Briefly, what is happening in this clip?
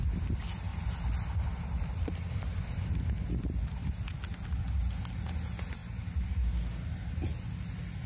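Wind buffeting the microphone: an uneven, gusty low rumble with a steady low hum beneath it, and a few faint clicks.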